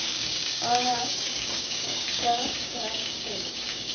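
A frying pan sizzling on an electric stove, a steady high hiss, with faint voices briefly over it.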